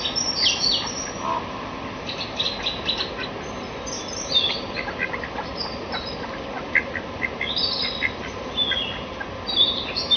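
Songbirds singing faintly: a scattered run of short, high chirps and trills over a quiet, even background hiss.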